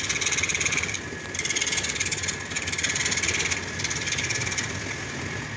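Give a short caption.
Overhead-arm scroll saw running, its reciprocating blade cutting a scrolled pattern through a board.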